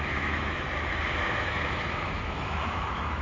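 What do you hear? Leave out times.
Steady low rumble of wind on the microphone.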